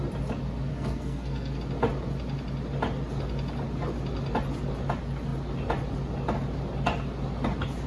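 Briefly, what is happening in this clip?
King Canada KC20VS bench mill running steadily with a drill bit in its chuck, light scattered ticks over the motor hum as the bit is brought to the metal plate.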